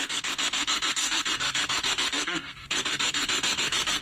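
Spirit box sweeping through radio frequencies: rapid pulsing static, about ten pulses a second. It cuts out briefly about two and a half seconds in.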